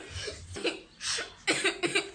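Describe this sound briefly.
A girl crying in short, repeated sobs, wiping her eyes.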